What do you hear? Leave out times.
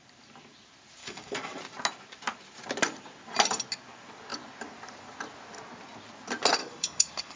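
Hand tools and metal parts clicking and knocking as a cast aluminum part is worked off a hot water heater. The sound comes as irregular sharp metal clicks and clanks in several short clusters.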